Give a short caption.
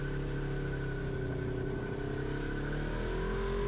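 Side-by-side UTV engine running under load on a climb.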